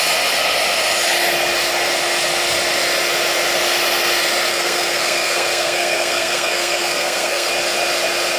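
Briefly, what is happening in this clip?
Handheld iTeraCare terahertz wand running steadily, its built-in fan giving a continuous whir with one constant low hum beneath it.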